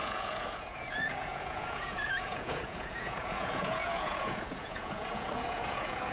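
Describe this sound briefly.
Electric motor and gear whine of a WPL C74-1 1/10-scale Suzuki Jimny RC car driving, the pitch wavering with throttle.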